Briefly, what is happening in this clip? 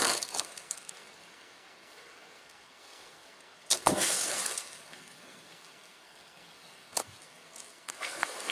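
Hand chain saw pulled back and forth through a young beech log: a few slow strokes.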